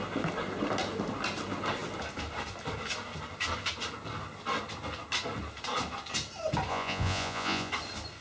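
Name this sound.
dog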